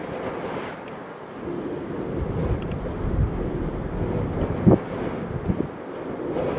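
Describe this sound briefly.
Strong wind rushing and buffeting the microphone as a steady noise, with a couple of faint knocks.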